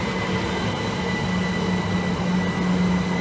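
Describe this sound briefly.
GWR Class 387 Electrostar electric multiple unit passing along the platform.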